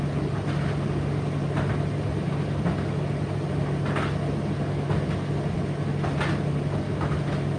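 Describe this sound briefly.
Indesit IDC8T3 condenser tumble dryer running mid-cycle: a steady low motor and fan hum. Irregular light clicks and knocks come through it, typical of the load tumbling in the turning drum.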